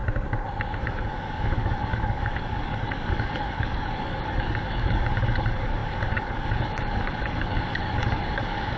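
Wind rumbling on the microphone and the rig rolling fast over a gravel road behind a running dog team, with frequent light, irregular rattling clicks and a faint steady tone.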